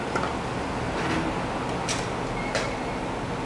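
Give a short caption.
A few scattered clicks from a ratchet as a brake caliper bolt is tightened, over a steady background hiss.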